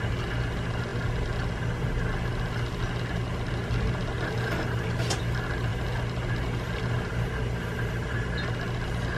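A steady low hum, with a single light click about five seconds in and a brief soft bump near the end.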